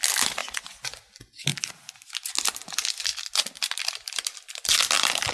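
Foil wrapper of a hockey card pack being torn open and crinkled in the hands, a dense crackle of many short crinkles that gets loudest about four and a half seconds in.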